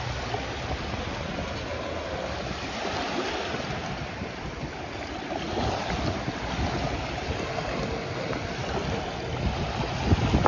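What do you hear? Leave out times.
Small waves washing and lapping onto a sandy shore, with wind rumbling on the microphone.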